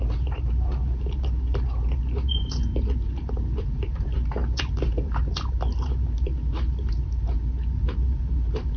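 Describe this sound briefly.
Close-mouthed chewing of a taco: soft, irregular mouth clicks and smacks over a steady low hum.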